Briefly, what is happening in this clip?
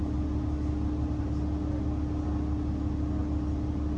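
Interior of a New Flyer Xcelsior XDE60 diesel-electric hybrid articulated bus (Cummins ISL9 engine, Allison H 50 EP hybrid drive) standing still with a steady drivetrain hum and drone.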